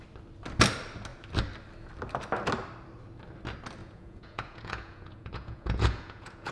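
A run of irregular clicks and thuds from a front door's deadbolt, knob latch and door as someone comes in. The loudest thuds come about half a second in and near the end.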